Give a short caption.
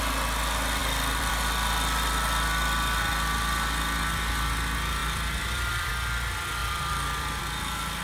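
Toro Z-Master Commercial zero-turn riding mower running steadily as it is driven across the lawn: a constant low engine hum with a higher whine that wavers a little in pitch.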